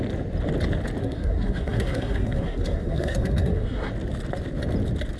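Bicycle rolling downhill over a rough dirt track: steady rumble from the tyres and wind on the microphone, with many small clicks and rattles from the bike as it runs over the bumps.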